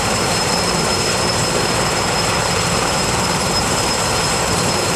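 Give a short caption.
Erickson S-64 Air-Crane helicopter running on the ground with its rotors turning: a loud, steady turbine whine over the rotor noise.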